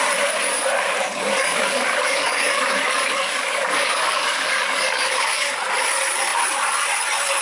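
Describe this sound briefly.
Radio-controlled scale truck's electric motor and geared drivetrain running hard, a steady mechanical whine and gear noise, with its tyres spinning and churning through deep wet mud.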